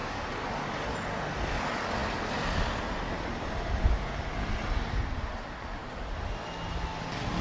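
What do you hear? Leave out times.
Cars driving past on a city street over a steady hum of traffic.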